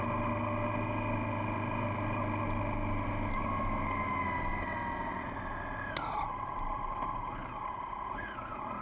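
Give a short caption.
Triumph Street Triple's three-cylinder engine running as the bike is ridden.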